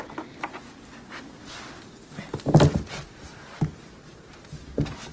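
Power cord of a Hoover Power Drive Supreme upright vacuum being released and unwound by hand: scattered light clicks and knocks, the loudest about two and a half seconds in.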